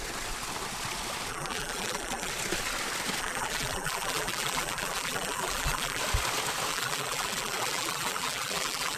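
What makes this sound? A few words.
running water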